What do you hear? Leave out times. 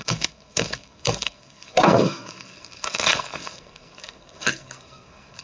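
A whole spit-roasted lamb being torn apart by gloved hands: the crisp skin and bones break with sharp cracks at irregular intervals, with softer tearing between them.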